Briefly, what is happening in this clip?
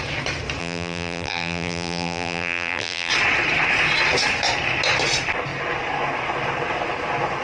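Soaked basmati rice tipped from a bowl into a pot of boiling water.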